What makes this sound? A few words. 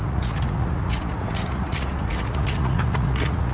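ratchet wrench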